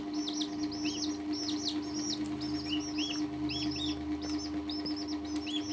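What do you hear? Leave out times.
Baby chicks and a duckling peeping.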